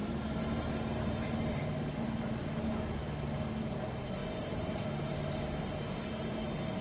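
Steady background hum with a low rumble and a faint constant tone; no single event stands out.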